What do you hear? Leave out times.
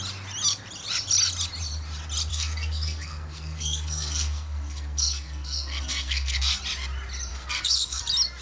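A large flock of rainbow lorikeets feeding together, a continuous mass of high, rapid chattering calls overlapping one another.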